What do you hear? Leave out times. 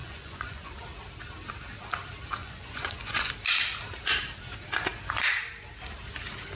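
Small screwdriver working the tiny screws out of a plastic multimeter's circuit board: scattered faint clicks and scrapes of the metal tip on the screw heads.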